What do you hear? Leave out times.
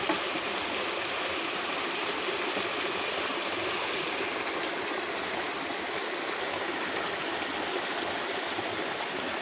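Shallow forest stream rushing steadily over rocks and through a narrow chute between boulders.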